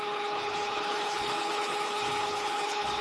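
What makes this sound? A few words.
machine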